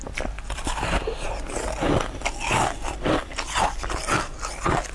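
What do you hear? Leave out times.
Crunching and chewing of a chunk of crushed ice soaked in purple juice: a rapid, irregular run of crisp crackling crunches as pieces are bitten off and chewed.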